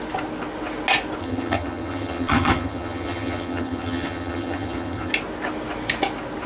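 Scattered light clicks and taps of a utensil and a pouring cup knocking against the rim of a jug while thick soap batter is scraped out. A sharp double knock about two and a half seconds in is the loudest.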